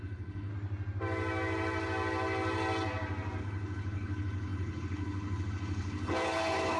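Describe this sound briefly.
CSX GP38-2 diesel locomotive's air horn sounding the grade-crossing signal (long, long, short, long) over the steady low rumble of its EMD two-stroke engine.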